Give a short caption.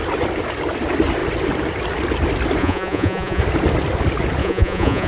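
Water washing and lapping along the hull of a small boat under way, with a low, fluttering rumble of wind on the microphone.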